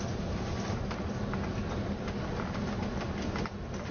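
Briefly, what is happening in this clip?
Moving bus heard from inside the cabin: the diesel engine and road noise run steadily, with constant small rattles and clicks from the bodywork.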